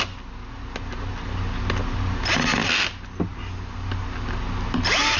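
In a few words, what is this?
cordless drill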